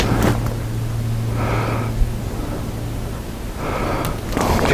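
A hiker breathing hard, two or three audible breaths, with a few light clicks of footsteps on the forest floor, one just after the start and several near the end.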